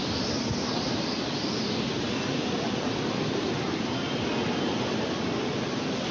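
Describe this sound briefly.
Steady, even background noise of a busy tiled public hall, with no single sound standing out.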